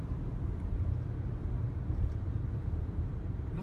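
A car driving along a rural road, heard from inside the cabin: a steady low rumble of road and engine noise.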